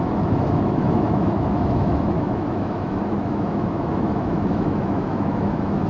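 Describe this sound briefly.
Mercedes-AMG GLB 35's 2.0-litre four-cylinder engine heard from inside the cabin over steady tyre and road noise while driving.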